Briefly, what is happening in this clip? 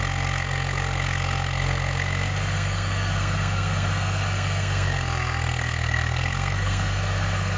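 Swaraj 735 FE tractor's three-cylinder diesel engine running hard while stuck in deep mud with a loaded trolley.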